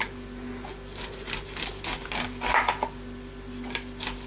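Kitchen knife slicing the kernels off an ear of corn on a plastic cutting board: a series of short scraping cuts, the loudest a little before three seconds in.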